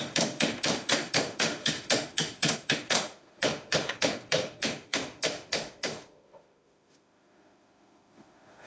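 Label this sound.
ratchet wrench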